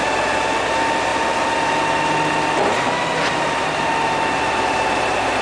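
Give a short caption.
Concrete boom pump truck running steadily with a constant whine.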